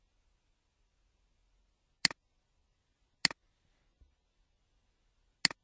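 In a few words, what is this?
computer mouse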